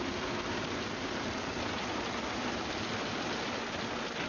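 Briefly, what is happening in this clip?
Heavy rain driven by strong wind onto a sailboat's deck in a squall: a steady, dense hiss.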